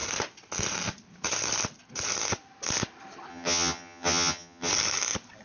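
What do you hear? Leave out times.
Stick-welding arc crackling on steel square bar, struck in about nine short bursts with brief gaps as the joints are tacked.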